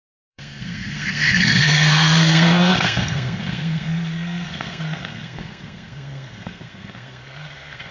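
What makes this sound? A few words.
rally car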